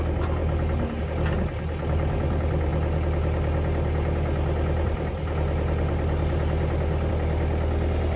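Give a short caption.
SANY crawler excavator's diesel engine running with a loud, steady low hum.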